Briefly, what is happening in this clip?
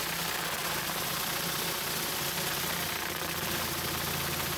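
Rotary surface cleaner on a pressure washer hissing steadily as its spinning jets blast cold water onto concrete, with a steady engine drone underneath.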